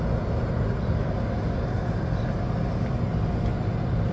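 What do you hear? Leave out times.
Steady low machinery drone with a constant hum that does not change.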